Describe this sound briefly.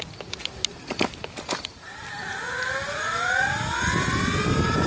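Electric mountainboard's motors whining as the board accelerates in first speed. The whine rises in pitch and levels off, over a growing rumble of the pneumatic tyres on pavement.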